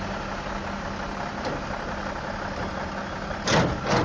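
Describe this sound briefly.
Heavy diesel engines running steadily as an excavator loads a dump truck.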